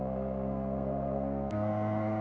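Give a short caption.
Motorcycle engine running under way.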